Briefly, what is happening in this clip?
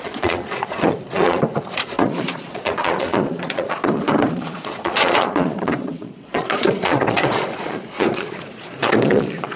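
Irregular knocks, clunks and rustling from hands fitting an electric landing-gear jack motor and its wiring into a fifth wheel's front compartment.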